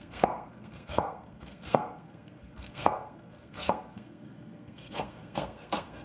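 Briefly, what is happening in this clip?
Chef's knife slicing a red onion thin on a wooden cutting board, each cut ending in a knock on the board.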